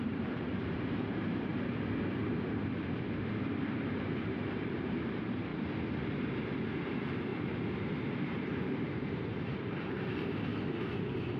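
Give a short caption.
Container wagons of an intermodal freight train rolling past along the platform: a steady, loud noise of wheels on rail.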